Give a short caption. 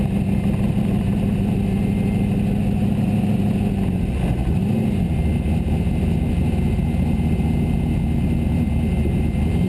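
Formula Offroad race buggy engine running steadily, heard from inside the cockpit.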